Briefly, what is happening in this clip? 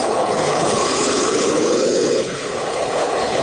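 Radio-controlled scale model Scania tipper truck driving through sand.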